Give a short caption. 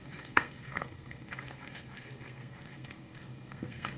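Toy poodle eating dry kibble from a plastic bowl: faint crunching and clicking at the bowl, in spells with quiet pauses between.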